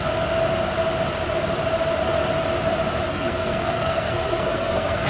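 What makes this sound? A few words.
machine hum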